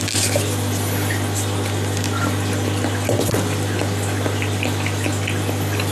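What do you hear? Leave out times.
Chopsticks and a foam sashimi tray being handled on a metal table: scattered light clicks.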